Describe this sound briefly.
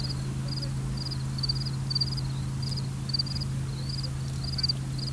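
Outdoor evening ambience.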